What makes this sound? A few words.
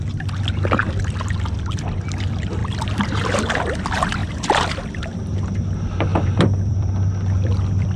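water splash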